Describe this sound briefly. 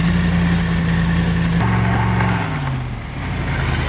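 Dodge Ram pickup's engine running steadily under load while it tows a strapped firewood bag over asphalt, with a rushing road noise underneath.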